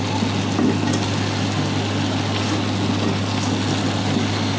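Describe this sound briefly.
Fried fish pieces sizzling in oil and spice paste in a nonstick pan as they are stirred in.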